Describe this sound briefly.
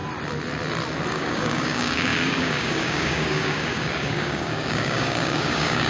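Several dirt bike engines racing, revving up and down in repeated waves as the bikes accelerate and pass.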